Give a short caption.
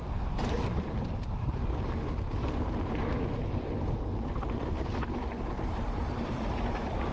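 Mountain bike rolling fast down a dry dirt trail: tyres rumbling over the packed dirt and gravel and the bike rattling over bumps, mixed with wind on the camera microphone.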